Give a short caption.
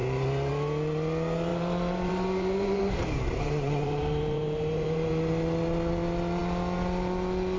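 2002 Suzuki GSX-R750's inline-four engine accelerating through the gears.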